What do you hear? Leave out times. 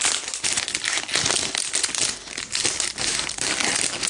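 Plastic food packaging crinkling and rustling as cupcakes are taken from their wrappers and bag and set on a table, with light taps of items being put down.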